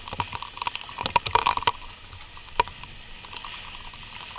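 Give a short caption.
Fire hose spraying water onto a burning wooden building.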